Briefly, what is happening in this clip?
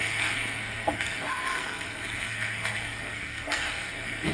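Ice hockey rink sound: skates scraping and hissing on the ice.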